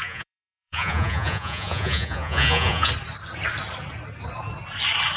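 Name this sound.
bird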